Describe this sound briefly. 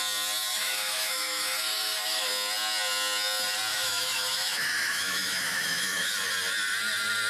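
Cordless angle grinder with a cut-off wheel running steadily as it cuts through the rusted steel floor pan of a Triumph TR3, a high whine from its motor and disc.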